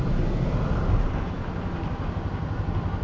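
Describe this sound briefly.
A moving vehicle's road and wind noise, a dense, uneven rumble.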